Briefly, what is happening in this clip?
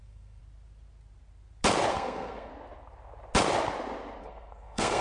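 Smith & Wesson M&P Shield 9mm pistol firing six single shots of Tula 115-grain target ammunition.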